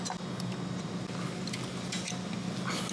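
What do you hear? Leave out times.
Scattered light metallic clinks and clicks of a wrench on a steel pipe plug as it is tightened into a cast-iron cylinder head.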